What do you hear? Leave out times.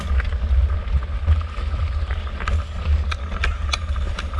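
Wind buffeting the microphone while a mountain bike is ridden, a heavy uneven rumble.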